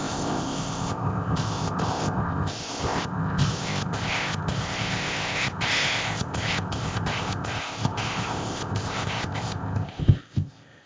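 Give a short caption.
Airbrush spraying paint onto a wooden fishing lure: a hiss cut into short bursts by many brief gaps as the trigger is worked, over a steady low hum.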